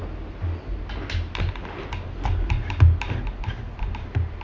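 Plastic hot-swap drive trays and metal parts of a Rosewill RSV-L4412 server case being handled: a dozen or more irregular light clicks and taps mixed with dull knocks, the loudest knock about three seconds in.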